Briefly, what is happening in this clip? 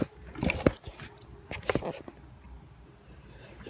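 Handling noise from a phone being carried and moved around.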